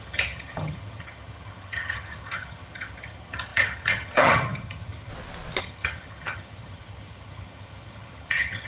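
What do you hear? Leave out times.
Eggs being cracked and handled over a plastic tub, scattered taps and knocks with one louder knock.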